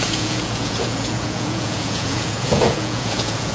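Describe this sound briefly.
Eel fillets sizzling and crackling on a wire grill over hot charcoal, over a steady low hum.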